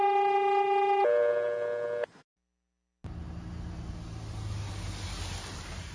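A very loud horn-like two-note tone lasting about two seconds, changing pitch partway through and cut off cleanly, then a moment of dead silence. From about two and a half seconds in there is a steady rushing hiss with a low rumble, fitting water gushing from a sheared fire hydrant.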